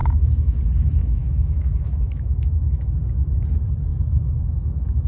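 Steady low rumble of wind buffeting the microphone. A high hiss joins it for about two seconds near the start and again briefly near the end.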